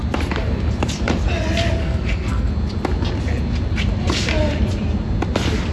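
A tennis serve and rally heard at a distance: sharp pops of the ball on racket strings about a second or two apart, first just under half a second in, over a steady low rumble.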